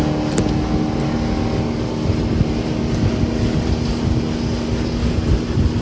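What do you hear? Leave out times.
Boat engine running at speed with a steady drone, under heavy wind buffeting on the microphone and the rush of spray thrown off the hull.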